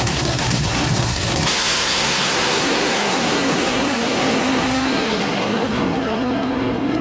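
Top alcohol dragster engine running steadily on the starting line, then launching at full throttle about one and a half seconds in and pulling away down the strip, its sound slowly dulling as it goes into the distance.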